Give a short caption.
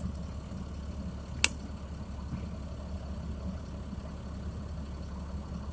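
Vehicle engine idling, heard from inside the cabin as a steady low hum, with a dozen or so sharp clicks and taps scattered through the first three quarters.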